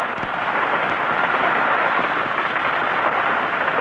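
Steam-hauled express train running at speed, its wheels on the rails making a steady, even noise with no distinct beat, on an old film soundtrack that cuts off the high end.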